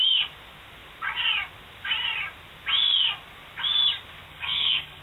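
Three-week-old bobcat kitten mewing: six short, high mews a little under a second apart.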